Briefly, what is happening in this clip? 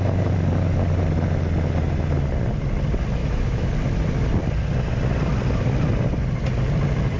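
Kawasaki Z650's parallel-twin engine running steadily at low road speed, with wind and road noise.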